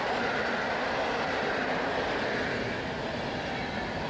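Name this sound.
passenger train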